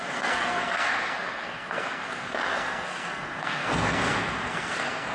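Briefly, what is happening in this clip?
Ice hockey play in a rink.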